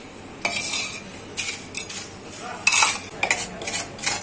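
Spatula scraping crumbly sugar tagar (boora) out of a nonstick kadhai into a steel bowl, with irregular scrapes and clinks of utensils against the pan and bowl starting just over half a second in.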